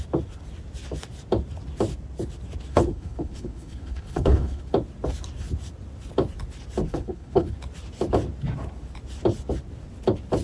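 Crochet hook and super-bulky yarn rubbing against each other as loops are pulled up for a puff stitch: faint, irregular soft scratches and brushing, many short strokes.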